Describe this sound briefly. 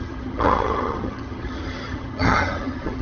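A man breathing hard while pedalling an exercise bike, with several forceful breaths out.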